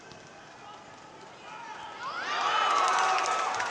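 Excited shouting as a football attack builds: after a couple of quieter seconds, voices rise about two seconds in into a loud, drawn-out shout that peaks just before the shot. Sharp clicks run through the loud part.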